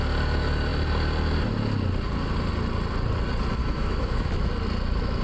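A vehicle engine running steadily, with road noise. The low engine note shifts about one and a half seconds in.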